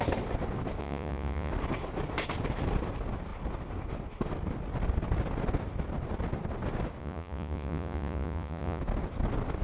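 Steady rumble and rush of the Nilagiri Express passenger train running, heard from aboard a coach, with two sharp knocks in the first few seconds.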